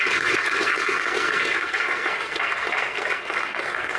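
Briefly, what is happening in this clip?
Audience applauding, many people clapping.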